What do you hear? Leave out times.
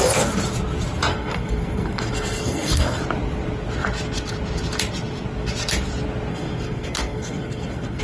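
Small scissors snipping the leathery shell of a blood python egg.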